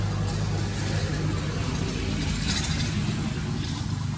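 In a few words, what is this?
vehicle engine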